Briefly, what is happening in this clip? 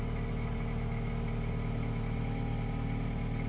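Skid steer loader's engine running steadily, heard from the operator's seat.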